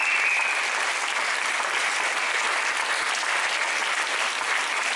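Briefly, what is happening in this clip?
An audience applauding.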